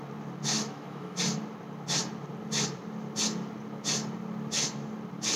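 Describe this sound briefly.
Kapalbhati breathing.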